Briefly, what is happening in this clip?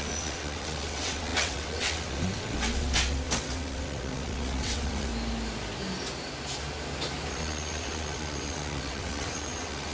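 Inside a moving Solbus SM18 city bus.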